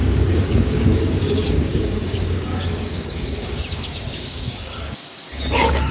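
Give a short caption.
Small birds chirping and twittering repeatedly. A metal spoon scrapes and taps in a metal kadai as melting sugar is stirred.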